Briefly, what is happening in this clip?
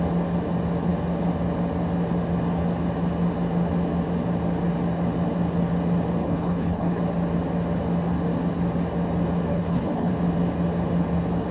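Steady machine hum: a constant low drone with an even whirring noise over it, unchanging throughout.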